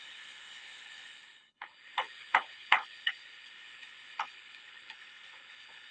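A steady hiss that cuts off about a second in, followed by five sharp clicks: four close together within about a second, then one more a second later.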